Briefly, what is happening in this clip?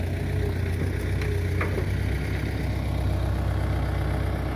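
Komatsu WB140 backhoe loader's diesel engine running steadily as the machine works its loader bucket through soft mud.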